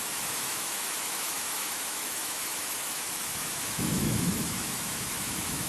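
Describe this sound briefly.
Heavy rain on a corrugated tin roof, a steady hiss throughout.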